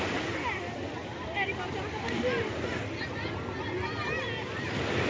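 Shallow sea water lapping and washing around people standing in it, with wind on the microphone and scattered voices of bathers over it.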